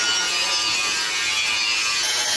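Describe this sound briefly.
Handheld angle grinder grinding the face of a round iron sheet blank for a pan, throwing sparks.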